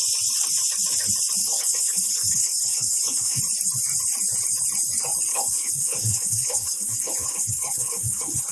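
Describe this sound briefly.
HighTex 71008R heavy-duty programmable bar tacking machine sewing a zigzag bar tack through thick climbing rope: a fast, even run of needle strokes over a steady hiss of compressed air from the needle cooler nozzle.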